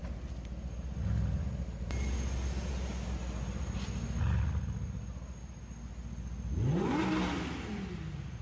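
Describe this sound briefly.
Mercedes-AMG C-Class coupé's engine rumbling at low speed, blipped several times so the pitch sweeps up and falls back, with a couple of sharp cracks in between.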